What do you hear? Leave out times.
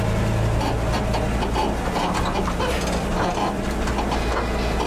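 A 10-ton 8x8 military truck's engine running under load as it crawls through a ravine with its rear differentials locked: a steady low drone with scattered knocks and clanks.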